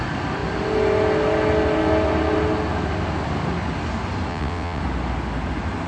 my neighbor practicing her vocal skills, funny how you could hear the occasional audio-feedback in those speakers
"What we hear is mostly noise. When we ignore it, it disturbs us. When we listen to it, we find it fascinating." John Cage from Silence